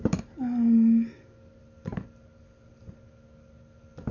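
A woman's short closed-mouth hum ("mm") about a second in, with a few light clicks, about three in all, over quiet room tone.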